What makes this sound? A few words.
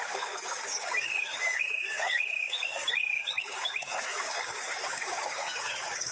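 birds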